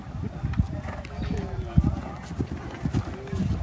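Irish Sport Horse cantering on grass, its hooves striking the turf in dull, irregular thuds, one louder thud about halfway through.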